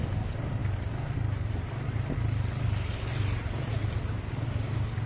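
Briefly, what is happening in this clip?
Motorcycle engine running steadily at low road speed, with tyre hiss on a wet road.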